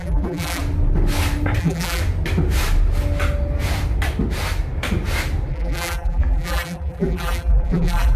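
Even, scratchy rubbing strokes, about three a second, over a steady low hum, with a few faint voices in the background.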